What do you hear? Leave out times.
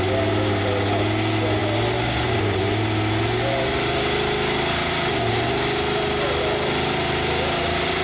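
Boosted Mercury Marauder V8 launching at full throttle down a drag strip, its engine note stepping down a few times as it shifts up through the gears.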